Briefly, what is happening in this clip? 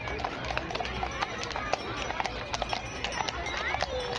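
Hooves of many horses walking on a paved street, a dense, overlapping clip-clop.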